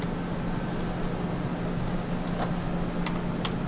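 A few computer keyboard keystrokes, mostly in the second half, over a steady mechanical hum and hiss.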